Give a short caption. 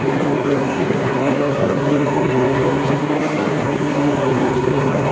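JCB 3DX backhoe loader's diesel engine running steadily while the backhoe digs and dumps soil, its tone shifting slightly a few times.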